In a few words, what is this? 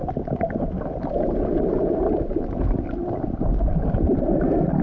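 water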